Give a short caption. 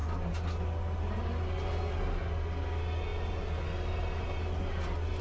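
Heavy diesel engine running steadily: a strong low drone, with fainter whines rising and falling above it.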